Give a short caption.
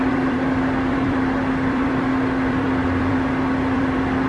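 A steady mechanical hum: one constant low tone over an even hiss, unchanging throughout.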